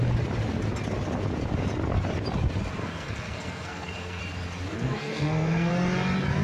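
Toyota 1NZ-FE inline four-cylinder engine in a VAZ 2105 Lada running under way, heard from inside the stripped-out cabin. From about four and a half seconds in its revs climb steadily as the car accelerates.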